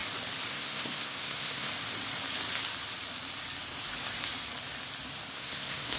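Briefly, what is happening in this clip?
Meat sizzling in oil on the griddle plate of an electric 2-in-1 hotpot grill: a steady sizzle with scattered small pops and crackles.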